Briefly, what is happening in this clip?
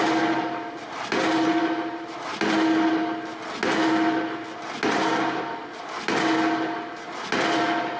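Pile-driving rig running.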